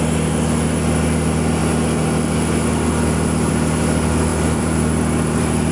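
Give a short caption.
Fishing boat's engine running steadily: a constant low drone that holds unchanged in pitch and loudness throughout.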